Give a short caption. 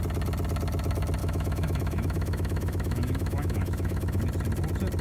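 Steam launch's vertical steam feed pump running steadily with a fast, even mechanical beat over a constant low hum, pumping feed water through the newly built exhaust heat exchanger to the boiler.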